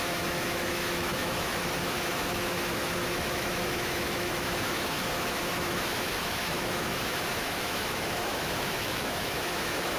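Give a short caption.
Electric motor and propeller of a GWS Stearman RC model biplane in flight, heard from a camera on its wing: a steady motor hum that shifts slightly in pitch now and then, under a constant rush of wind over the microphone.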